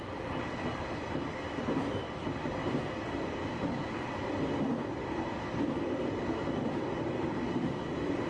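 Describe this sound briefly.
Electric local train running at speed, heard from inside the car just behind the driver's cab: a steady rumble of steel wheels on the rails, with a few faint clicks from the track.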